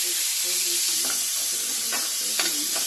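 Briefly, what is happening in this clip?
Chopped tomatoes going into a hot steel kadhai of fried onions and sizzling steadily in the oil.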